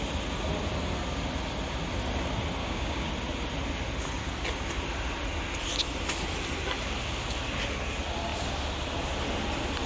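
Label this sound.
vehicle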